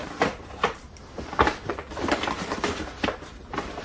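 Paper shopping bag rustling and crinkling as it is handled and unpacked, a run of short, irregular crackles.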